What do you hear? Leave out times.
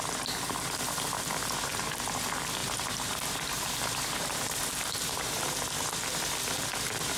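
Pieces of yeast-free dough deep-frying in hot oil in a pan: a steady bubbling sizzle scattered with sharp crackles.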